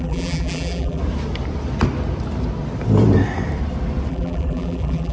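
Handling noises as a chainsaw cylinder is set and positioned on a wooden workbench: a sharp click about one and a half seconds in and a short low knock a second later, over a steady low hum.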